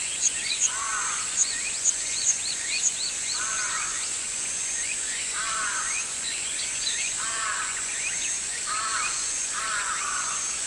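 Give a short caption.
Summer countryside ambience.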